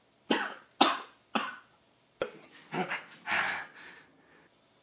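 A man coughing in short harsh bursts: three coughs about half a second apart, a sharp click, then three or four more coughs.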